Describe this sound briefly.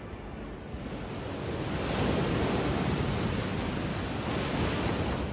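Ocean surf washing onto a beach.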